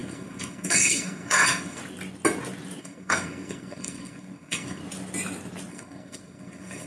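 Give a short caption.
Metal forks clinking and scraping on plates as people eat noodles and chicken.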